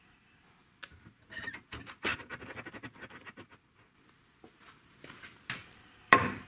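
Steel parts of a hydraulic bottle jack being handled: scattered metallic clicks and a quick rattling run of them. Near the end comes a single loud clunk as the jack is set down on a steel plate.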